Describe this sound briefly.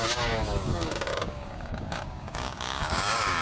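Yamaha DT two-stroke trail bike engine revving up and down as it is ridden along a dirt track, its pitch rising and falling with the throttle.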